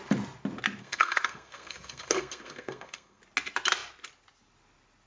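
AA batteries clicking and clattering into the plastic battery compartment of a toy remote-control tracked excavator, with knocks from the hard plastic body being handled; the clicks stop about a second before the end.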